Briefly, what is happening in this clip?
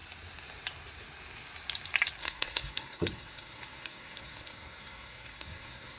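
Green-plantain baskets frying in very hot oil, close to burning: a steady sizzle with crackling spatters.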